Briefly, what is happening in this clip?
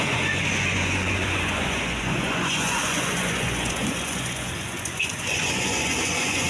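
Fried rice being stir-fried in a carbon-steel wok over a gas burner: a steady rush of burner and frying.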